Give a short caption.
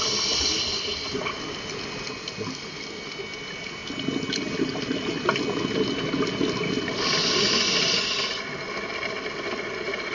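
Scuba breathing underwater through a regulator, heard through a camera's underwater housing.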